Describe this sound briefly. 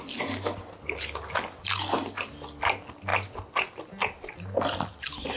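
Close-up eating sounds of a person having sashimi cold noodles (hoe-naengmyeon).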